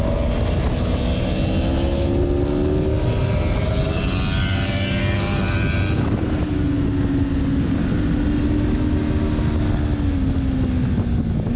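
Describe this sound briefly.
Aprilia Tuono V4 1100's V4 engine at speed, heard from on board the bike.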